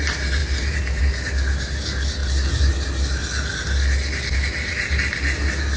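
Manual toothbrush scrubbing against the lower front teeth: a faint, steady brushing rasp.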